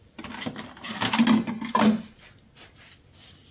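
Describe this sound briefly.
Black plastic hard case being opened.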